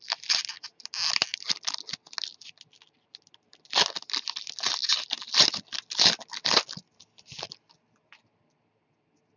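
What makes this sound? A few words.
foil wrapper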